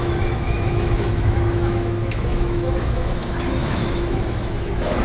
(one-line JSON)
{"title": "鳳山第一公有零售市場, Kaohsiung City - in traditional market", "date": "2018-03-30 10:19:00", "description": "Walking in traditional market blocks, motorcycle", "latitude": "22.62", "longitude": "120.36", "altitude": "14", "timezone": "Asia/Taipei"}